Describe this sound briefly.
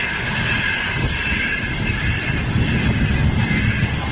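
Freight train of hopper wagons behind a VL11 electric locomotive rolling past close by: a steady rumble of wheels on rail, clicking over the rail joints and a high wheel ringing.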